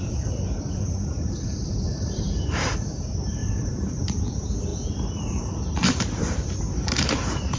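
Outdoor ambience: a steady low background noise with faint, distant bird chirps, broken by a few short rustles or knocks, the loudest just after six seconds in.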